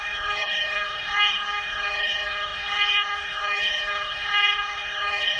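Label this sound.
siren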